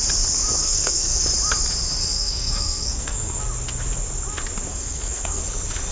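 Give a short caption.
A steady, high-pitched chorus of insects shrilling in the surrounding trees, shifting slightly in pitch now and then.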